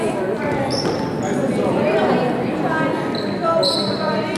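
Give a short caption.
Indoor volleyball play in an echoing gym: a volleyball knocking and short high squeaks on the court floor, with players' and onlookers' voices in the background.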